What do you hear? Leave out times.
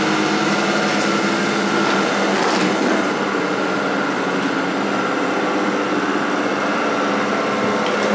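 Shark IQ robot vacuum running across carpet: a steady motor whine and hum of its suction fan and brushes.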